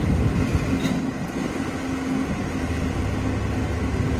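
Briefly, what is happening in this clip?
Construction-machine diesel engines running steadily.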